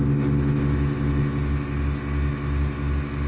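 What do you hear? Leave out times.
Twin outboard motors on a speedboat running at speed: a steady, even-pitched drone with a slow pulsing underneath.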